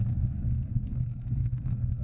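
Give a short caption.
Steady low rumble of wind on a handlebar-mounted action camera's microphone and mountain-bike tyres rolling over a gravel forest track.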